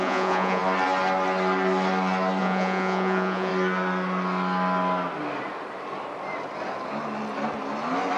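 Radio-controlled aerobatic model airplane's propeller engine running at high throttle with a steady pitch, then throttled back about five seconds in with a falling pitch, and opened up again near the end with a rising pitch.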